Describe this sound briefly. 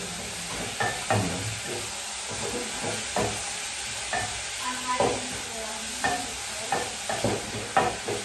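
Cabbage frying in hot oil with onions in a pan, a steady sizzle under irregular scrapes and knocks of a utensil stirring it.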